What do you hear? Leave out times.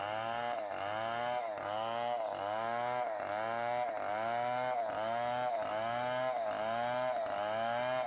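Stihl MS 381 two-stroke chainsaw cutting through a felled coconut palm trunk at high revs.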